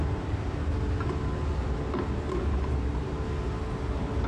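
Steady hum of factory machinery and ventilation, with a few light clicks and knocks as plastic bottles are handled on a filling-machine conveyor.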